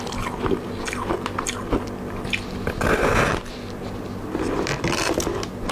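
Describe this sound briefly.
Close-up biting and chewing of a frost-covered frozen block, a run of crisp crunches and crackles as the frost and ice break between the teeth, with a few louder crunching bouts. A faint steady low hum sits underneath.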